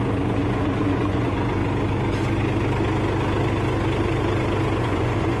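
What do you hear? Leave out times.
Isuzu Gigamax truck's 6WF1 diesel engine idling steadily.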